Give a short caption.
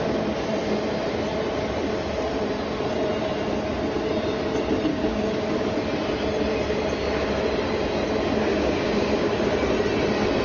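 Freight cars of a Union Pacific manifest train rolling past: a steady, loud rumble and clatter of steel wheels on the rails.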